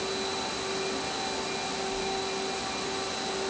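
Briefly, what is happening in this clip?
Nakamura-Tome SC-450LL CNC lathe running, turning a long steel shaft held in a steady rest: a steady machine whir with a throbbing hum and a thin high whine.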